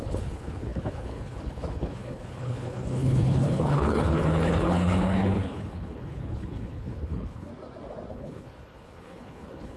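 Street traffic noise, with a motor vehicle passing close by in the middle: its engine note rises as it accelerates, is loudest for about two seconds, then drops away.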